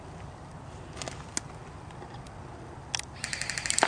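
Electric airsoft rifle firing a fully automatic burst: a rapid, even rattle of about a dozen shots a second that starts about three seconds in, with a sharper crack near the end. Before it there is only a low rumble and a couple of single clicks.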